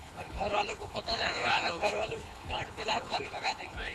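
A man's voice speaking over the steady low rumble of a moving motorbike and road noise.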